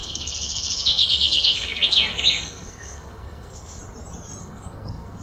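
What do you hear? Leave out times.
Small birds chirping, with short calls that glide downward. Two louder, rapid pulsing trills stand out.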